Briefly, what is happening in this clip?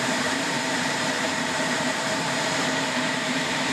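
Eurofighter Typhoon's twin EJ200 jet engines and cockpit air systems running steadily, heard from inside the cockpit: a loud, even hiss with several steady whining tones.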